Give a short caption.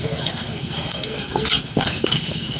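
Flour dough being kneaded by hand in a stainless steel bowl: irregular clinks and knocks of the hand and bangle against the metal bowl, with soft squishing of the dough.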